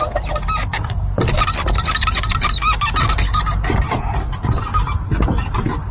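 Wooden deck boards squeaking and creaking under footsteps, in a string of short squeals and clicks, loudest from about a second in. The deck is sinking at the house wall because the board it was screwed to has rotted away, so it flexes and squeaks when walked on.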